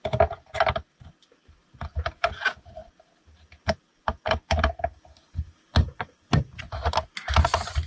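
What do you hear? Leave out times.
Hard plastic parts of a G.I. Joe Retro Cobra HISS toy tank clicking and knocking in an irregular run of taps as the canopy hood is fitted onto the hull.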